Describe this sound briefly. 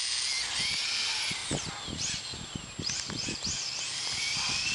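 Electric motor and gear drive of a Team Associated RC10 TC3 1/10-scale touring car whining, its pitch rising and falling again and again as the car speeds up and slows down.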